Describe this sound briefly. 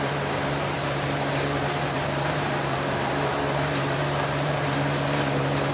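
Steady low hum with an even hiss over it, unchanging throughout: the background noise of the room.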